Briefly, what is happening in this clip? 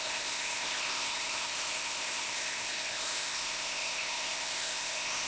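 Electric drain-cleaning machine running, its rotating snake cable working through roots and sludge in a drain pipe and binding on the roots: a steady mechanical noise with a faint hum.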